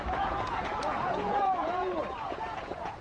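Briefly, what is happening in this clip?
Several footballers' voices shouting and calling out across the pitch during play, overlapping short cries, with a few short knocks among them.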